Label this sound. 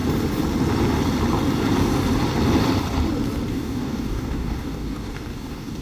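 SUV engine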